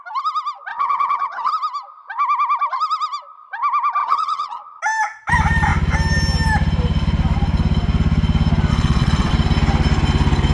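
A high warbling call repeated in short phrases, then about five seconds in it cuts off and the band sawmill's small gasoline engine is heard running steadily.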